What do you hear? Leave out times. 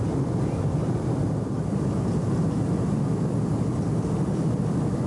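Steady, low rush of cabin noise in an Embraer E190 twin-jet airliner in flight: engine and airflow noise heard from a seat inside the cabin, even and unbroken.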